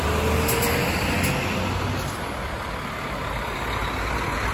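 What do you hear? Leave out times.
Heavy diesel trucks and semi-trailer tractors passing along a road, engines running low with tyre noise.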